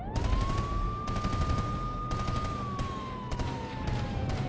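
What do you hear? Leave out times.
Emergency-vehicle siren wailing.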